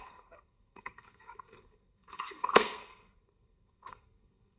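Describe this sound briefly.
Plastic containers and small toppings being handled over a tray of slime: irregular clicks, taps and short rattles as foam cubes are tipped out of a plastic case and jars are picked up.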